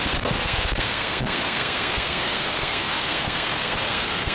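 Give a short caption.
Loud, steady static hiss with no other sound.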